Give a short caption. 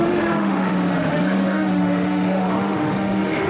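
IMCA modified dirt-track race cars' V8 engines running at racing speed, several at once, their pitch rising and falling as they go around the oval.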